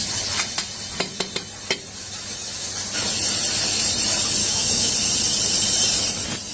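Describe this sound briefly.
Hand-held cutting tool scraping the inside of an aluminium pan spinning on a belt-driven lathe: a steady high hiss with some squeal, over a low motor hum.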